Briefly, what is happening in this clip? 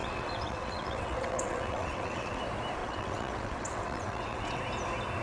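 Outdoor ambience of wild animal calls.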